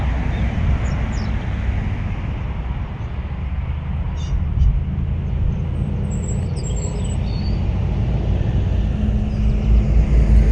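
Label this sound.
wind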